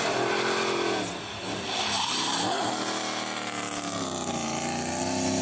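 Drift car's engine revving hard through a slide, its pitch dipping and climbing again a couple of times as the throttle is worked, over the screech of spinning, smoking rear tyres.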